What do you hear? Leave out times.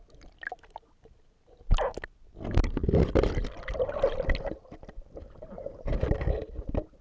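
Pool water sloshing, gurgling and splashing around a camera moved through it, in irregular surges broken by sharp knocks and bumps on the camera.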